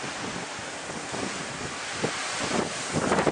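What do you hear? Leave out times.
Storm-force wind rushing through dense shrubs and trees, leaves thrashing, with gusts buffeting the microphone.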